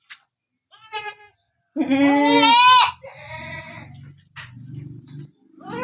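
Newborn goat kids bleating: two loud, high-pitched bleats, the first rising in pitch about one and a half seconds in and the second about five and a half seconds in, with a faint short bleat just before them.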